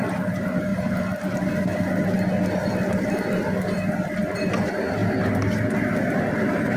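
Sliced shallots frying in a little oil in a non-stick wok, a soft steady sizzle as a spatula stirs them, over a steady low hum.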